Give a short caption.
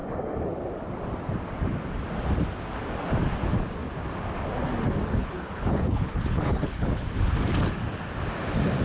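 Large whitewater rapids rushing loudly and steadily around a kayak, heard from right on the water.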